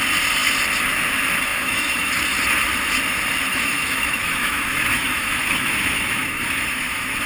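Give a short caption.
KTM 990 Adventure's V-twin engine running as the bike rides along a dirt track, muffled under a steady rush of wind.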